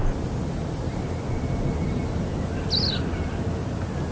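Outdoor ambience: a steady low rumble, with two short, high bird chirps, one about two and a half seconds in and one near the end.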